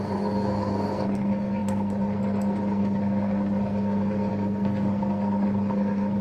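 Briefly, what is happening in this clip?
Centre lathe running steadily during thread cutting, a low motor and gear hum throughout.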